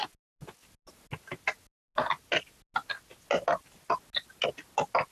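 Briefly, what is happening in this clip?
Irregular runs of short, sharp clicks of a computer keyboard being typed on.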